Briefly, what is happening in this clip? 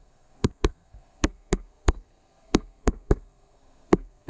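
Sharp, short clicks, about thirteen at uneven intervals, as numbers are keyed into an on-screen graphing calculator to add up a list of values.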